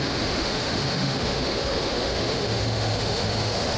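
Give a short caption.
O-gauge three-rail model trains running on the layout's track: a steady rolling rumble and motor whir that goes on without a break.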